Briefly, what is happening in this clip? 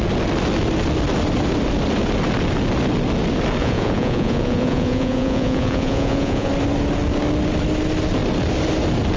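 A motorcycle at speed on a racetrack, heard through heavy wind rush on a helmet-mounted microphone. The engine note climbs in stretches as the bike accelerates and falls back as it slows for corners.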